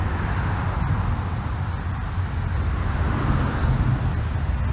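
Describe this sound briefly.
Traffic crossing the four-lane highway bridge overhead.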